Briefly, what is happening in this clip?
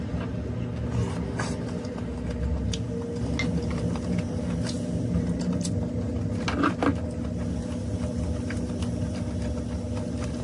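A faint steady hum, with a few light taps and clicks of chopsticks and a wooden spoon against an earthenware pot.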